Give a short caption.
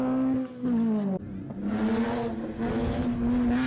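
Hillclimb race car engine held at high revs.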